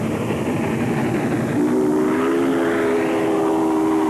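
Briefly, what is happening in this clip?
Union Pacific steam locomotive working a heavy freight upgrade.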